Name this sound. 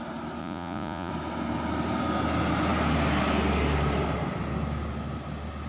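truck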